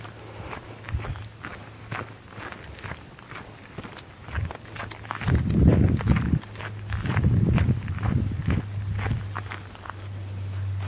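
Footsteps crunching on a gravel path at a walking pace, about two a second, over a steady low hum, with two louder stretches of low rustling noise about five and a half and seven and a half seconds in.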